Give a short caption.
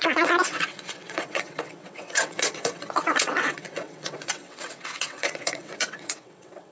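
Hands handling a computer power supply and its cables in a PC case: a run of small clicks, knocks and rustles.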